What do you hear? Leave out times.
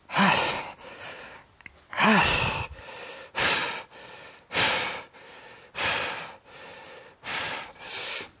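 A weightlifter breathing hard through a set of barbell bench presses.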